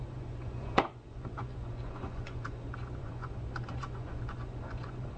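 Light, irregular small metal clicks and ticks from the handle and retaining nut of a Shimano Trinidad 12A reel being turned and threaded on by hand, with one sharper click about a second in.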